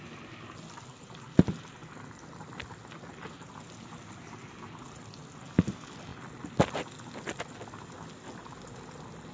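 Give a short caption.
Food cooking in pans on a gas stove: a steady sizzling hiss, broken by a few sharp knocks and clicks.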